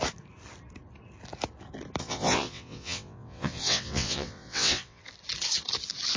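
Close handling noise: an irregular string of clicks, scrapes and crackly rustles right at the microphone, busier in the second half.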